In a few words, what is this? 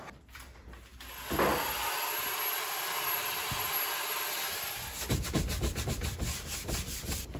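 handheld vacuum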